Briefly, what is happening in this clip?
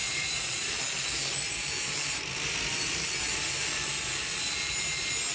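Angle grinder grinding the edges and bevels of a hand-forged steel spatula, a steady loud hiss over a motor whine that dips and recovers in pitch as the disc bears on the metal.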